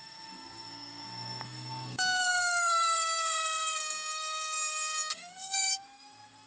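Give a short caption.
Router spinning a straight bit in a router table, a steady high whine.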